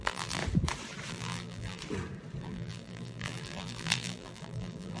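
Plastic wrapping on a package crinkling and crackling with irregular small clicks as fingers pick at it and peel it open, over a faint steady low hum.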